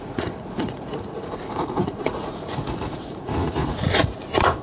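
Light rustling, scraping and small clicks of hands working a plastic window deflector into a pickup's door, then a loud sharp knock near the end and a second, smaller one just after.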